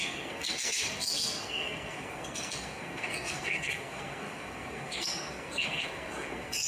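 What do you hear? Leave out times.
Cockatiels chirping.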